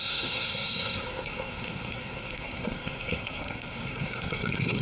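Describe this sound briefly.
Scuba diver breathing through a regulator underwater.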